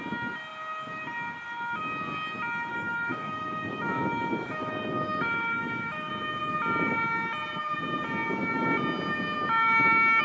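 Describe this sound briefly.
Ambulance two-tone siren (German Martinshorn), alternating between two pitches as the vehicle approaches and grows louder.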